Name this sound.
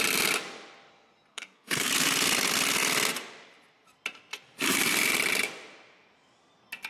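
air wrench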